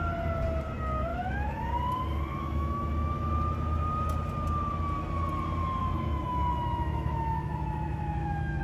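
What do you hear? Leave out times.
Fire engine siren heard from inside the cab.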